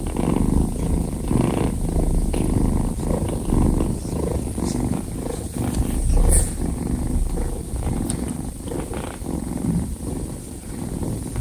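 Mother cat purring faintly and steadily while her kittens nurse.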